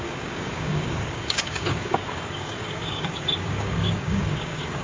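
Sewing needle being pushed through a paper printout into the canvas beneath, giving a few faint sharp ticks over a low steady hum.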